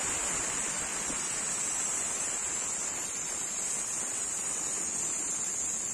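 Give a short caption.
Belt-driven electric air compressor making a steady, loud rushing noise with no breaks.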